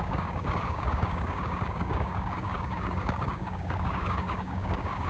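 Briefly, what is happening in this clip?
Wind buffeting the microphone: a steady rushing noise with a heavy low rumble that swells and eases.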